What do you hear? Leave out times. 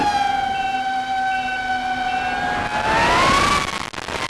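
Brushless motors and three-blade propellers of a 4-inch FPV racing quad (Cobra 2206 2100kv motors), heard through the onboard camera: a high whine over rushing air.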